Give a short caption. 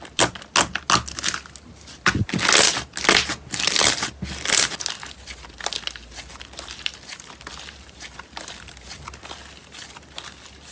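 Slime being squeezed, folded and stretched by hand, giving off rapid bursts of crackling and popping.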